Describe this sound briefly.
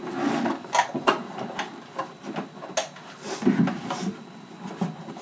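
Someone rummaging through a desk and its open drawer: scattered light clicks, knocks and rustles of objects being handled.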